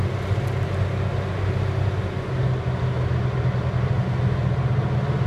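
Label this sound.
excavator engine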